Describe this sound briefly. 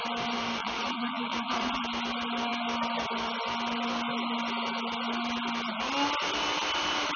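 Electric countertop blender running steadily, blending boiled passion fruit with its peel and seeds in water.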